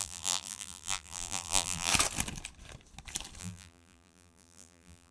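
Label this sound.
card pack wrapper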